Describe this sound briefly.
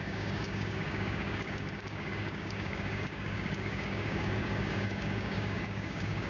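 Backhoe loader's diesel engine idling steadily close by, with an even low pulsing.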